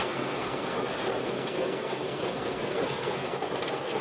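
In-cabin noise of a Subaru Impreza rally car at speed on a gravel stage: its flat-four engine running under a steady hiss and patter of gravel thrown against the underbody, with a few sharp clicks.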